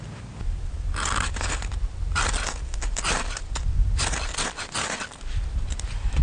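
A ferro rod scraped hard with the spine of a knife to throw sparks onto the fine shavings of a feather stick: a run of about eight short, harsh scrapes over some four seconds, then a fainter one.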